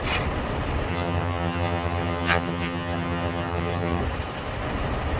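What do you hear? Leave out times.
Dump truck's diesel engine idling steadily.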